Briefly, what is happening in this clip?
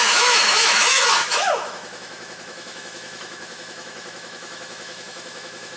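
Power cutting tool with an abrasive wheel, likely an angle grinder, cutting into the rusted steel of a car frame at a weld.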